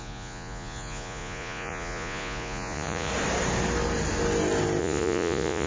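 A motor vehicle passing on the road, its engine growing louder to a peak about four and a half seconds in and then easing off, over steady traffic noise.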